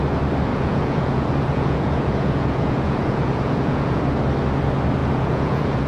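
Steady machine hum under an even hiss, unchanging throughout: a motor or ventilation running in the workshop.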